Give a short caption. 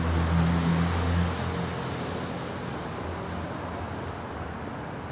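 Street traffic.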